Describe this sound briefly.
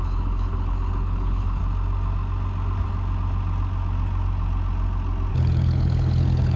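Farm tractor engines running steadily, in several cut-together shots, with the engine note changing abruptly at each cut.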